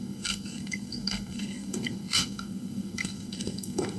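A utility knife blade cutting into a hard, dry bar of white soap, with several crisp cracks as slices break away. The loudest crack comes a little past the middle, over a faint steady hum.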